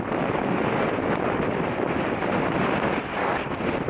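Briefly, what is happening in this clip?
Wind rushing over the microphone of a camera on a moving bicycle, with road traffic passing alongside.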